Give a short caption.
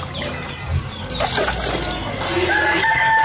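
Backyard chickens.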